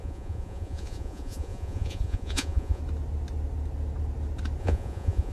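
A few faint clicks and ticks over a steady low hum, from drinking out of a plastic bottle and handling it.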